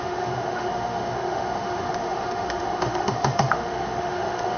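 KitchenAid Classic stand mixer running steadily, its flat beater churning a runny pie filling in a stainless steel bowl. Light clicks and taps of a utensil scraping molasses into the bowl come over the top, most of them about halfway through.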